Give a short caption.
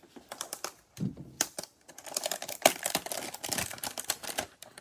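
Cellophane wrap on a trading-card hanger box and its card stack crinkling and tearing as it is pulled open by hand. After a quiet start with a few light clicks.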